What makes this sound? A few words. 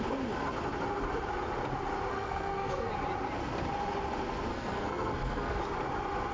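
tile press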